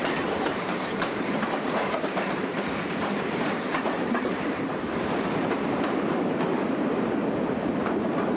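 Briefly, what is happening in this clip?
Passenger train behind 0-8-0 steam tank locomotive 5485 running, heard from a carriage window: a steady rumble with constant wheel clicks over the rail joints.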